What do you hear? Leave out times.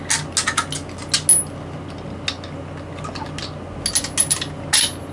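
Astro Products 3/8-inch drive chrome deep sockets clinking against each other and clicking on and off their metal holder rail as they are handled.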